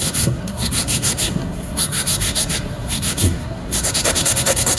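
A hand nail file rasping over long acrylic nails in quick, even back-and-forth strokes, several a second, as they are filed into shape. One soft knock comes about three and a half seconds in.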